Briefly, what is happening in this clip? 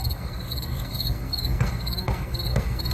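A basketball bouncing on a concrete court: irregular single bounces and short runs of dribbles. Insects chirp throughout in a steady, evenly pulsed trill.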